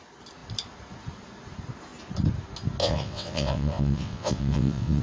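Light, irregular metal clicks and taps of pliers working at a two-stroke engine's carburetor as its throttle valve is taken off, with low rubbing and bumping of gloved hands from about two seconds in.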